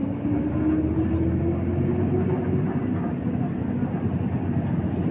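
Road traffic: a vehicle engine climbing steadily in pitch as it speeds up, fading about halfway through, over a steady rumble of passing traffic.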